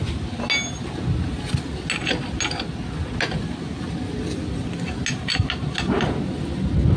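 Steel hand tools clinking against a Suzuki Shogun SP125's clutch hub and centre nut: an open-end spanner wedged against the hub and a socket tool set on the nut. Scattered sharp metallic clinks, with a quick run of them about five and a half seconds in.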